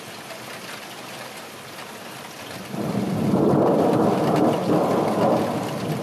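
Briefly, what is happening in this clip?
Thunderstorm: steady rain.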